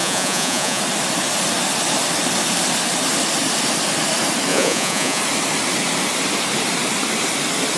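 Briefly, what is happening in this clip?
Steady rushing of a small waterfall and stream running over rocks.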